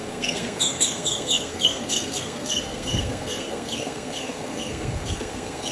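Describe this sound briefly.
A bird calling: a long run of short, sharp notes, each dropping slightly in pitch.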